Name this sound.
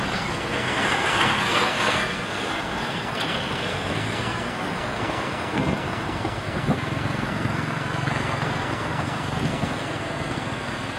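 traffic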